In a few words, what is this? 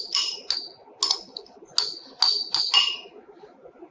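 spoon and bowl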